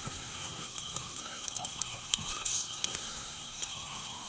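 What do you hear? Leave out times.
Kittens eating from a dish, a steady scatter of small chewing and licking clicks, with a cat meowing a few times, short wavering calls.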